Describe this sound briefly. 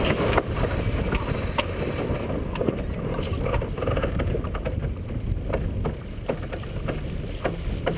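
Wind buffeting the microphone and water rushing past the hull of a J/124 sailboat under sail.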